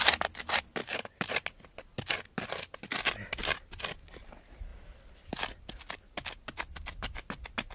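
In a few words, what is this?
digging stick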